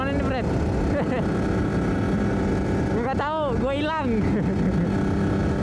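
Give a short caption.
Kawasaki Ninja RR 150 two-stroke single-cylinder engine running under way, its pitch rising and falling with the throttle.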